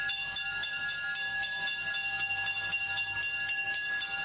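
A railroad bell ringing rapidly and evenly, about four strikes a second, each strike ringing on into the next, over a low steady rumble from the train.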